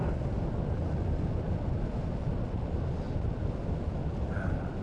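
Honda Forza 350 scooter cruising: steady wind rush over the microphone, mixed with engine and road noise.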